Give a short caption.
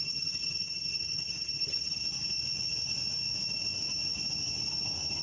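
Cicadas droning steadily at a high pitch, an unbroken buzz that holds two tones.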